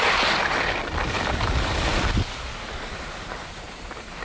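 Wind rushing over the action camera's microphone and skis sliding and scraping over packed groomed snow on a downhill run. About two seconds in it drops abruptly to a quieter, softer hiss of skis on snow.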